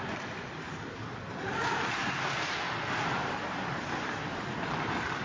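Ice hockey game noise: a steady hiss of skates scraping and carving the ice with rink noise, getting louder about a second in.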